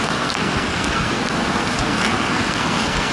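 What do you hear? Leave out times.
Steady outdoor background hiss, like wind on the microphone.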